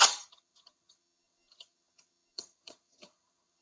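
A blade cutting through soft upholstery foam, trimming a foam filler flush with a seat cushion: one short, loud cut just after the start, then a few quieter short cuts and scrapes near the end.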